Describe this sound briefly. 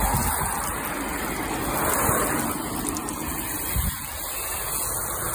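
Water spraying from a garden hose onto a car's body: a steady hiss.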